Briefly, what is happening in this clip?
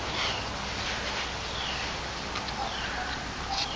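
A bird calling over and over.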